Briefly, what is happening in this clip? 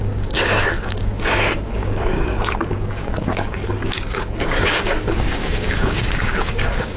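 Close-miked chewing with wet tearing and crackling as a lamb-stuffed sheep's stomach is pulled apart by gloved hands, in many irregular small clicks and crackles. A steady low hum runs underneath.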